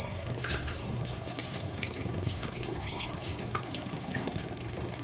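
A thin stream of liquid soap trickling faintly from a plastic bottle into a washing-machine tub, with a few short high bird chirps over it; the loudest are just after the start and about two and a half seconds in.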